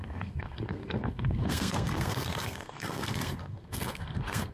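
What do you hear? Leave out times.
Crinkly crackling rustle close to the microphone in several irregular bursts.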